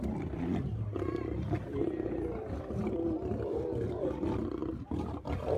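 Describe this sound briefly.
Several lions roaring together, their long calls overlapping and rising and falling.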